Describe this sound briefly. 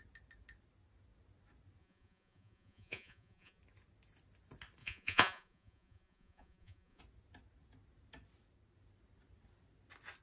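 Slime being worked by hand, giving a scatter of small sticky pops and clicks.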